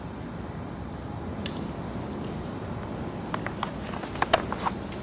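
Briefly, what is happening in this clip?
Hair-cutting scissors snipping through thick hair in scattered sharp clicks.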